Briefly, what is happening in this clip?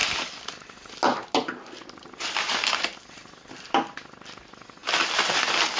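Bubble wrap and white packing paper crumpling and crinkling as they are handled in a cardboard box, in irregular bursts with short pauses between them.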